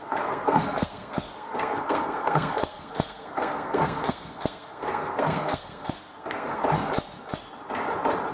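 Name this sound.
stationary engine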